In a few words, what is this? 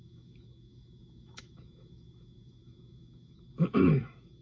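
throat clearing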